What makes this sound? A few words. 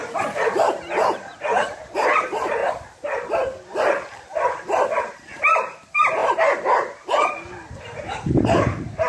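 dog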